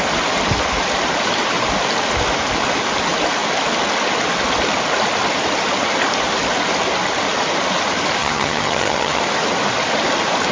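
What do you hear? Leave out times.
Shallow river running steadily over a bed of cobbles and small rocks: a continuous rushing babble of water through the riffles.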